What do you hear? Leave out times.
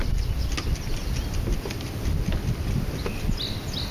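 Footsteps and bicycle and child-trailer wheels rolling over the planks of a wooden footbridge: a run of irregular knocks and clicks on the boards.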